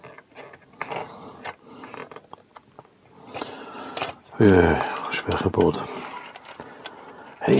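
Soft clicks and scrapes as plastic model-kit parts and thin wires are handled on a cutting mat, then a man's muttered voice that falls in pitch about four and a half seconds in, and more muttering near the end.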